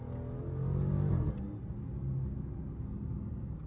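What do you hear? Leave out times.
Dodge SRT HEMI V8 accelerating, heard from inside the cabin.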